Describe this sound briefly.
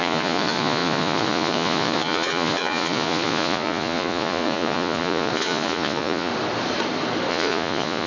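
Steady, loud factory machinery noise.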